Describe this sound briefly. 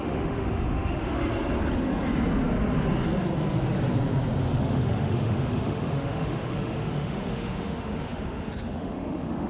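Boeing 787-9 jet airliner on final approach passing low overhead.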